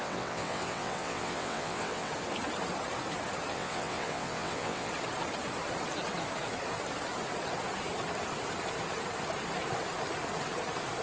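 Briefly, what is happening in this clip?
Small mountain stream rushing over a low rock cascade.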